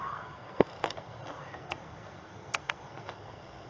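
Several short, sharp clicks, a few spread across four seconds, from a Mamiya RZ67 medium format camera's controls being worked on its tripod while the shutter will not fire.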